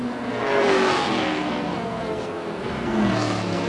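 Racing saloon car engines at full throttle as the cars go by, the engine note sliding steadily down in pitch over a couple of seconds. A second car's lower engine note comes in near the end.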